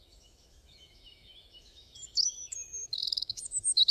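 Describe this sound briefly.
Small birds singing.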